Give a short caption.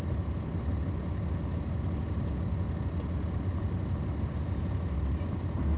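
The Cummins ISL9 diesel engine of a 2010 NABI 40-SFW transit bus running steadily, heard from the back of the bus as a deep, even rumble.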